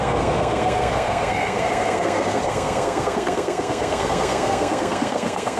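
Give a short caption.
A Class 60 diesel freight locomotive passes with a long train of bogie tank wagons.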